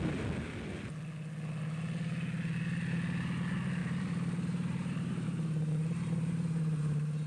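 Tank engine running with a steady low drone, after about a second of rougher, noisier sound at the start.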